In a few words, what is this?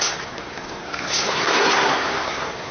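waves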